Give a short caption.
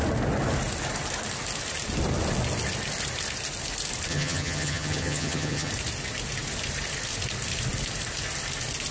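Heavy thunderstorm rain pouring steadily.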